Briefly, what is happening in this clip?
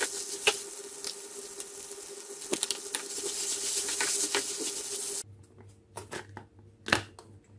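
Vegetables and noodles stir-frying in a nonstick wok.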